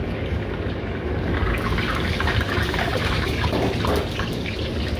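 Beaten egg deep-frying in hot oil in a wok, the oil sizzling and crackling. The sizzle grows stronger after about a second and a half, with a few sharper crackles near the middle.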